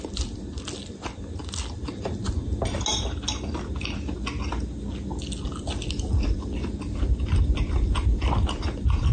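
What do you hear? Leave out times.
Close-up chewing and biting as a man eats stir-fried instant pancit canton noodles and a hotdog: wet mouth sounds with scattered sharp clicks.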